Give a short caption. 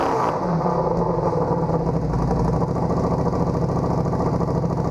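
Buell 1125R's Rotax-built liquid-cooled V-twin running on the stand after an oil change.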